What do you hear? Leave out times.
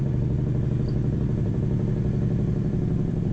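Heavy truck's diesel engine running under way, heard from the cab. Its steady low note dips and changes pitch several times.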